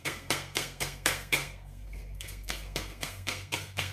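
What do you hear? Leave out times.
A tarot deck being shuffled by hand.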